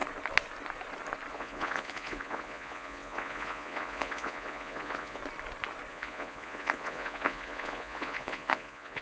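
Mountain bike tyres rolling over a gravel forest road: a steady crunching with frequent sharp clicks of small stones, fading out near the end.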